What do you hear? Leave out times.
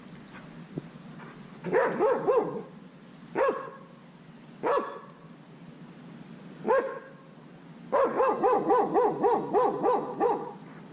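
Ducks quacking.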